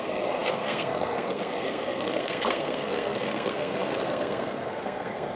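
Homemade copper coil alcohol jet stove burning, its jet flame giving a steady roar, with a few light clicks and one sharper click about two and a half seconds in. The roar begins to ease near the end as the stove runs low on fuel.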